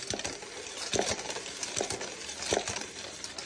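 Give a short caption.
Spin mop turning in the plastic spinner basket of its bucket as the handle is worked, a steady whirring with irregular plastic clicks and knocks.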